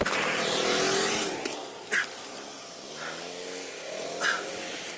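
Side-by-side UTV engines revving and fading away as the machines flee, the pitch rising and falling with the throttle. A sharp knock comes about a quarter second in, and a few short rushes of noise follow.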